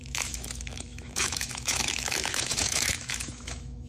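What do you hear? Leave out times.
Plastic packaging being torn and crinkled while unwrapping a plastic toy capsule and the sealed plastic bag inside it, with a few sharp plastic clicks.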